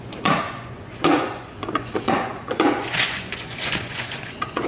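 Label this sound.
food preparation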